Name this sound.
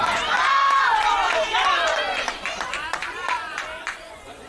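bat and crowd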